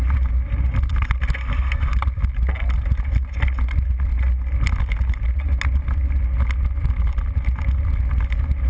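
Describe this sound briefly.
Mountain bike ridden over a rough dirt trail, heard through a bike-mounted GoPro: a steady low rumble of wind and vibration, with scattered short rattles and clicks from the bike and mount jolting over the ground.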